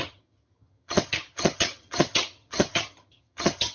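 Compact AR-style airsoft gun firing single shots, about two a second with a short pause near the start. Each shot is a sharp crack followed closely by a second click.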